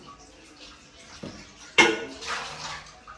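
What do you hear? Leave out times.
Water running and splashing steadily, with scattered short knocks and clatters.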